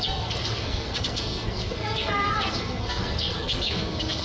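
Small birds chirping in short, high, quickly falling notes, repeated many times. About two seconds in there is a brief pitched call.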